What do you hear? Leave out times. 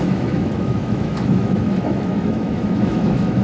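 Tatra-Yug K1M8 tram running along the track, heard from inside the passenger cabin: a steady rumble of wheels on rail with a few sharp clacks over the track.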